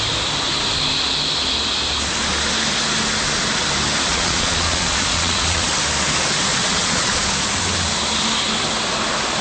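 Creek water rushing steadily over a small cascade between boulders, close by. The rush grows fuller about one and a half seconds in.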